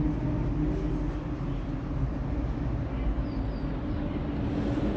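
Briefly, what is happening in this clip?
Steady mechanical rumble with a constant low hum, unbroken throughout.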